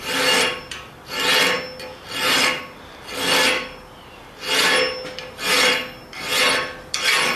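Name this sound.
file, rotary tool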